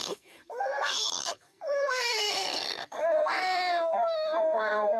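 A person crying in a high-pitched voice as an acted cry: short sobbing wails broken by gasping breaths, then a long held wail beginning about three seconds in that breaks into pulsing sobs near the end.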